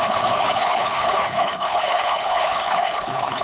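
Comandante C40 Mk3 Nitro Blade hand coffee grinder being cranked at a steady pace, its stainless steel burrs grinding lightly roasted beans in a continuous even grinding sound. The crank turns smoothly with no slipping.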